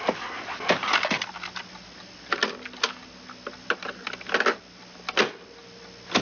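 Plastic clicks and clatter of a cassette being handled and pushed into a Realistic portable cassette recorder, with a sharp click near the end as a button is pressed. A faint steady hum starts just before the end as the tape starts.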